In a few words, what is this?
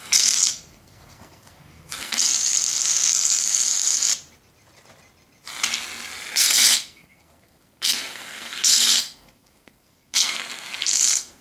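aerosol can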